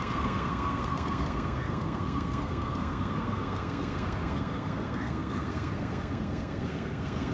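HO-scale model passenger train running on the layout track: a steady rolling rumble with a thin, high tone held at one pitch throughout.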